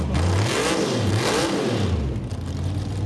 Soundscapes > Other
Wildcards Drag Race 2025
Left: DPA 4055 Kick-Drum Microphone Right: AUDIX D6 Portable audio recorder: Sound Devices MixPre-6 II Wildcards Drag Race, which took place on August 17, 2025, in Estonia, on the grounds of the former military airfield in Klitsi. I carried out several tests with different microphones and various setups. This particular clip was made using one specific configuration.
2025, Drag, Wildcards, Race